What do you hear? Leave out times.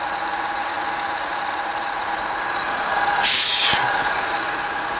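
Southwestern Industries TRAK K3 CNC knee mill running a circle-pocket program, its spindle turning an end mill that cuts a round pocket in a metal block, with a steady whine of several tones.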